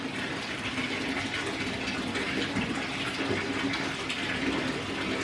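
Bathtub tap running steadily into a half-filled tub of water.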